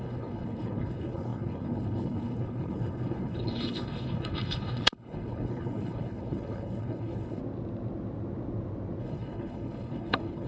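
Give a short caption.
Steady low rumble of road and engine noise inside a moving car's cabin at moderate speed.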